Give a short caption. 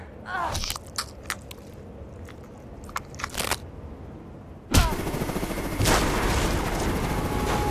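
Sound-library effects for a film action scene.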